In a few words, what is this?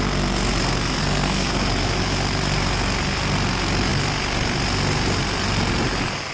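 power tool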